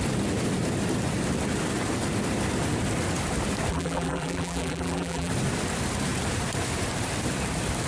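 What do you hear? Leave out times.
Heavy rain falling steadily, with low rolls of thunder swelling and fading several times.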